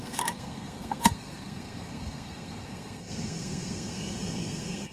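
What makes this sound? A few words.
water pouring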